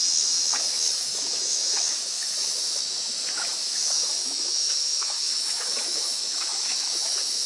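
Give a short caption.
A steady, high-pitched insect chorus, the loudest sound, with small irregular splashes and trickles of water as hands work in shallow, algae-covered pond water.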